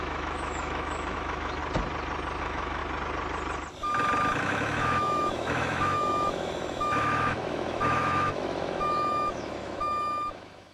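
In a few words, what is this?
tractor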